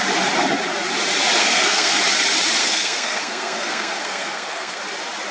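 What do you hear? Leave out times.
Sea surf on a rocky shore.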